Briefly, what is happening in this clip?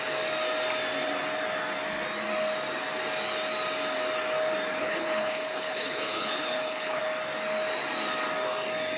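Shark Navigator NV201 upright vacuum cleaner running and being pushed back and forth over carpet, a steady motor whine over the rush of air. It is running normally, with no fault found after a reported clog.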